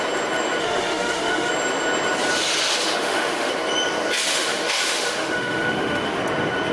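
Diesel-electric locomotives of a stopped CN freight, led by EMD SD70M-2 No. 8010, idling with a steady rumble and a thin high whine. A rush of hiss comes about two and a half seconds in, and two short sharp hisses follow near the five-second mark.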